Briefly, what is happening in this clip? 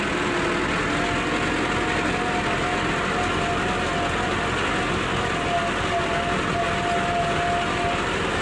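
Compact loader tractor's engine running steadily as the tractor drives along, heard close up from the driver's seat, with a constant hum and a few steady tones.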